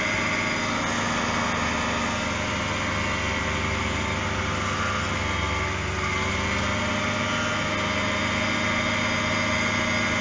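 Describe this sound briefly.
Challenger 1 ultralight's engine and pusher propeller droning steadily in flight, heard from the open cockpit.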